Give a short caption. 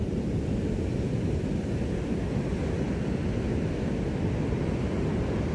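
Ocean surf breaking and washing up the beach.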